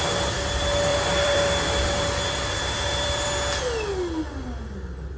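Stick vacuum cleaner running with a steady motor whine, then switched off about three and a half seconds in, its pitch falling as the motor spins down.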